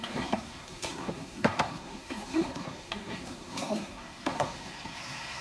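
Irregular metallic clinks and knocks of tin cans being handled at a hand-cranked can-sealing machine. Near the end a steady hum starts.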